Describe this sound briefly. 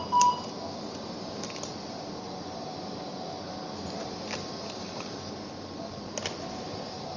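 LigaSure vessel-sealing generator.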